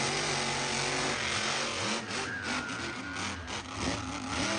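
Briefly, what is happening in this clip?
Monster truck engines revving hard.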